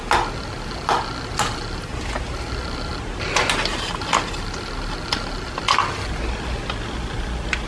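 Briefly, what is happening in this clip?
A metal spoon spreading thick cream-cheese cheesecake filling in a parchment-lined pan, with about ten irregular sharp clicks and taps as the spoon knocks against the pan.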